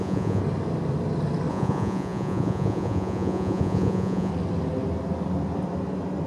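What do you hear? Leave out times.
Motor vehicle engines running at an intersection.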